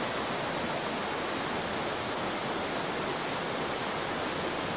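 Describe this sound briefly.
Whitewater rapids rushing steadily, a continuous even roar of churning water.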